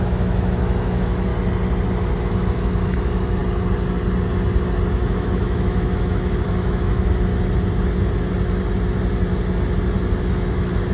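Steady hum and hiss of running aquarium equipment, an air pump feeding a bubbling air stone, unchanging throughout.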